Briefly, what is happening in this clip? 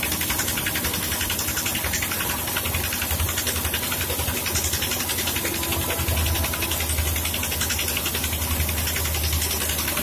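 A 500 mm horizontal boring rig running under a road, its rotating cutter head grinding through the soil at the pit wall, with a fast mechanical rattle over a low engine-like rumble.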